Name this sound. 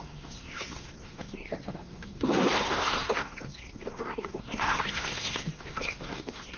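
water splashing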